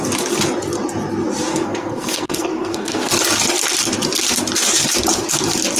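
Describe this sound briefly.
Paper crinkling and rustling as the paper-backed sheets of edible silver leaf are handled and their backing paper is peeled away.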